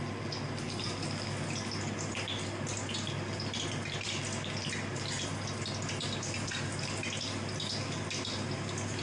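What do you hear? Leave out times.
Sweet tamarind and jaggery chutney boiling on high flame on the stove: a steady hiss with irregular bubbling pops and crackles.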